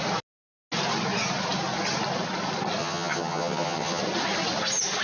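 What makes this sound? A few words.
monkey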